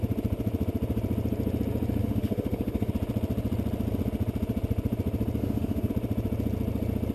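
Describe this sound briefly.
Trail motorcycle engine running steadily at low, even revs while riding through the woods.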